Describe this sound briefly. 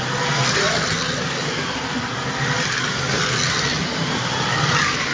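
Scalextric slot cars lapping a plastic track.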